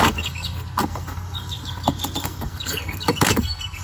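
Plastic side trim panel on a Ford Explorer dashboard being pulled off by hand, its retaining clips snapping and the plastic knocking: several sharp clicks, the loudest about three seconds in. Birds chirp faintly in the background.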